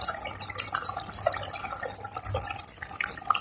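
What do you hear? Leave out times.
Fish curry gravy bubbling faintly in a clay pot, the simmer slowly dying down to scattered small pops with the stove just turned off.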